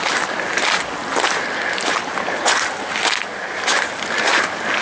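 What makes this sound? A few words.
footsteps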